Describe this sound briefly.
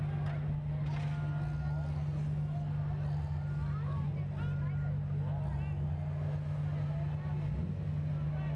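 Engines of demolition derby cars and a Cat skid steer loader running in a steady, unbroken low drone, with scattered voices from the crowd.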